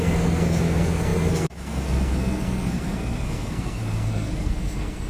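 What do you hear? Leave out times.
City bus engine droning steadily as heard inside the moving bus.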